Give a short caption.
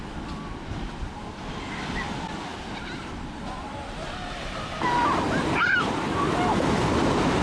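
Ocean surf breaking and washing through foam, with wind buffeting the microphone.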